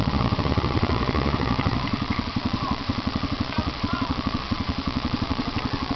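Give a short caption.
Quad bike engine dropping from riding down to a fast, even idle that slowly fades.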